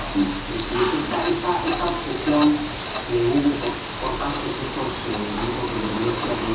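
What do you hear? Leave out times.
A faint, indistinct voice murmuring in short broken phrases, well below the level of the main talking.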